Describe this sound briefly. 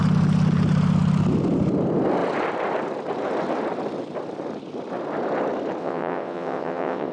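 PZL-104 Wilga tow plane's propeller engine running steadily at close range.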